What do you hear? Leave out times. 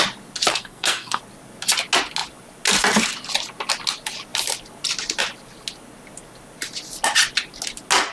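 Trading cards being flipped through by hand and set down one by one.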